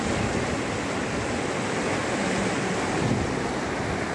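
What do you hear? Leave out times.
Swift, shallow rocky river running in rapids over boulders and stones: a steady, unbroken rush of white water from a strong current.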